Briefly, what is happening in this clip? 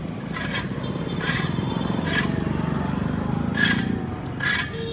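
A hand tool scraping across a sidewalk in repeated strokes, clearing caked grime and debris, each stroke a sharp scrape-and-knock.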